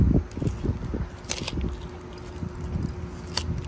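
Sulcata tortoise biting and chewing a whole cucumber held out by hand. There is a loud crunching bite at the start, then smaller crunches and clicks as it chews.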